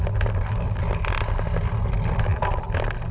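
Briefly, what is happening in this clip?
Cyclocross bike ridden hard over rough trail: a steady rush of wind on the microphone, with constant rattling, clicking and crunching of the bike and its tyres over the ground.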